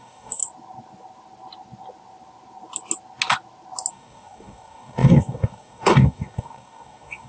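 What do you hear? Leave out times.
Computer mouse clicks and keyboard key presses: a scattering of single sharp clicks.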